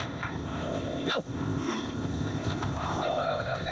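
A referee shouts "Go!" once, sharply, to start an arm-wrestling bout, and men's voices call out a couple of seconds later, over a steady low hum.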